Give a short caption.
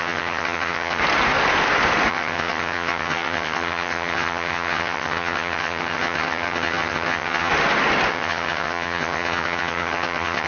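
A large concert audience applauding: dense, steady clapping that eases slightly in the later part.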